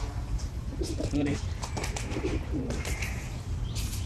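A dove cooing, low soft calls.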